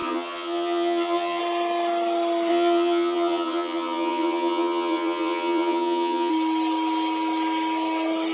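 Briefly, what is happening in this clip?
Handheld electric router running at high speed, its bit cutting carving grooves into a wooden panel. It makes a steady, loud whine that sags briefly a few times as the bit takes load.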